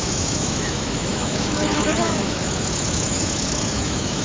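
Steady hiss and low rumble of an idle live-stream audio feed, with a faint, brief sound about two seconds in.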